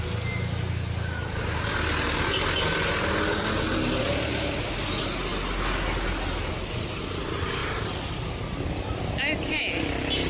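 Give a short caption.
Motor scooter engines running in close street traffic, a steady low drone.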